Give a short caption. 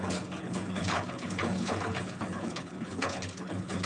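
Rock salt jaw crusher running: a steady motor hum under a dense, irregular clatter of crushed salt chunks pouring from the discharge chute onto the pile.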